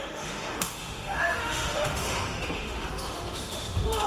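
A volleyball bounced on the hard court floor and then struck hard once, about a second in, as a serve, with shouting voices in an echoing sports hall.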